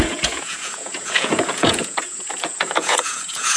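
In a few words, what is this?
motorbike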